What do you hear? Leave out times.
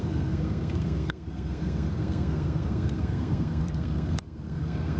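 SUV engines idling steadily, with voices talking faintly in the background.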